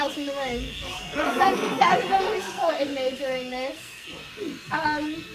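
Electric hair clippers buzzing steadily as they shave a head, cutting off at the very end.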